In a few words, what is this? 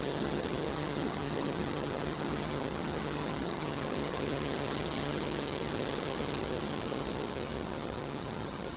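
ocean waves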